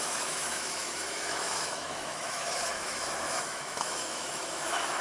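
Go-kart engine running steadily as the kart drives laps on tarmac, with an even hiss over it.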